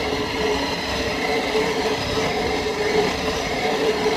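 Coffee grinder running steadily, grinding freshly roasted coffee beans.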